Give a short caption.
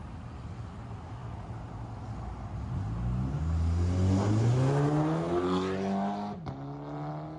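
Audi TT with an aftermarket air intake pulling away and accelerating past, the engine pitch climbing hard.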